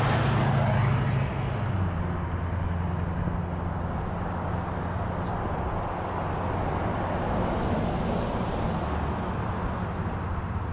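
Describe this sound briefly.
Car on the road: steady engine hum and road noise.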